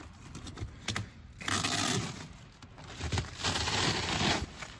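Protective plastic sheeting over a car's floor carpet crinkling and rustling as it is pulled up by hand, in two long stretches with a few sharp clicks between them.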